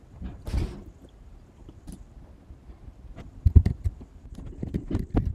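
Scattered small clicks and light knocks of someone working a computer, clicking through files, with a short rustle about half a second in and a low thump about three and a half seconds in. A faint steady high whine sits under it.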